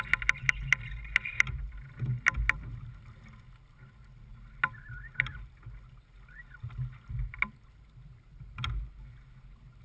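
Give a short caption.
Noise aboard a J/24 keelboat under sail: a steady low rumble of wind and water with frequent short knocks and clicks.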